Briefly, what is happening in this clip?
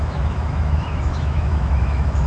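Outdoor ambience: a steady low rumble with small birds chirping now and then.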